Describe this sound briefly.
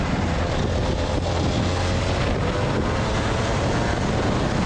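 Two-stroke go-kart engine running hard, its pitch rising and falling over and over as the kart speeds up on the straights and lifts off for corners.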